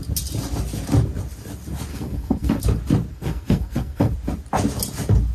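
A cat pouncing on and wrestling with a scratcher bed, its claws and body making an irregular run of short thumps and scrapes about two or three a second.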